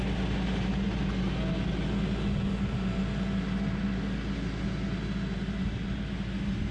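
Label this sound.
tractor engine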